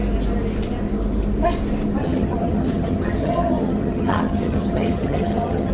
Porto, São Bento Train Station - departure
on a train departing towards Guimaraes. sounds of the train. a group of teenage girls talking and laughing.
Porto, Portugal, 2 October 2013